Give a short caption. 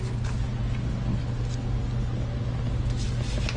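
Steady low mechanical hum, with a few light clicks and rustles from paper drywall tape being handled against the wall.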